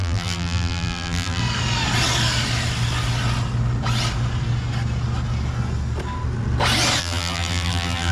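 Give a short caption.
ARRMA Felony 6S radio-controlled car's brushless motor whining in repeated bursts as it is driven hard on concrete, the pitch rising and falling with each burst of throttle, over a steady low hum.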